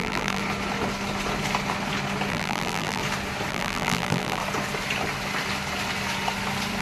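Electric motor and hydraulic pump of a baling press's power pack running steadily, with a constant low hum.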